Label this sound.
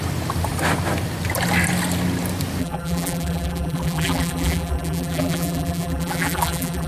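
canoe paddle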